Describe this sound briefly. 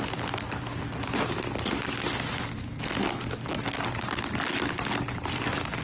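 Gift wrapping paper crinkling and tearing as a present is unwrapped by hand, the rustling coming and going in several spells.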